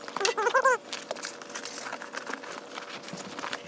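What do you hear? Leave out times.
Cardboard being cut with a utility knife and handled as it is folded into a box: scraping, crinkling and scattered sharp clicks.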